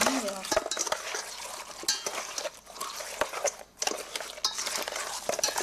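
Fish being mixed with marinade in a bowl: irregular scrapes, clinks and wet stirring against the bowl.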